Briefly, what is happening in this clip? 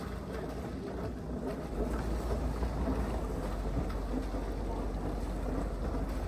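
Low steady rumble of a river cruiser's engine running, mixed with wind on the microphone and water noise.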